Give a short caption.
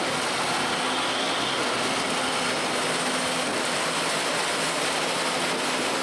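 Tractor engines running steadily while a tipping trailer unloads grass silage, its body raised on the hydraulic ram.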